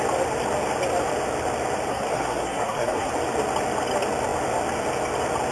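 A steady mechanical drone that holds an even level, with no distinct events standing out.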